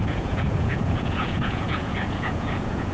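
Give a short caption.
Shiba Inu dogs playing on dry wood chips and leaves: panting.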